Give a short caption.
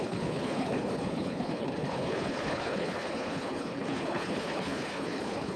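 Freight train of hopper wagons rolling past close by: a steady rumble of wheels on rail.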